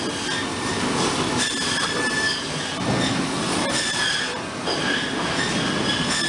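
Cedar shake mill machinery running loudly: a dense mechanical din from saws and conveyors, with high squealing tones that come and go.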